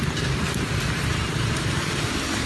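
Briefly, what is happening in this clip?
A steady low rumble.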